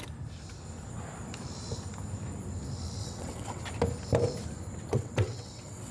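Four sharp knocks in two close pairs, about a second apart, as a car's plastic engine cover is pressed down by hand and snapped onto its mounts.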